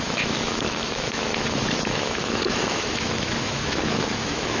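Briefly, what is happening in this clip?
Steady purring from a nursing cat.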